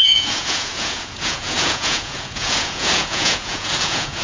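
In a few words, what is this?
dog digging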